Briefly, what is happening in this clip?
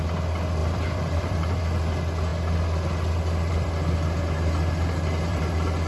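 Liebherr PR 746 crawler dozer's diesel engine running steadily under load as the machine pushes soil, growing gradually louder as it comes closer.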